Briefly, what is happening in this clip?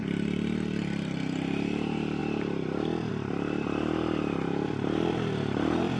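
150cc ATV engine revving up and down again and again as the quad is driven through mud.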